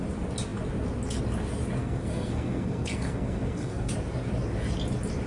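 People eating with their fingers: wet chewing and mouth sounds with a few short, sharp clicks, over a steady low hum.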